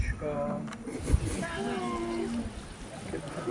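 A person's voice giving two long, drawn-out cat-like meows, one after the other. A short low rumble of wind on the microphone comes between them.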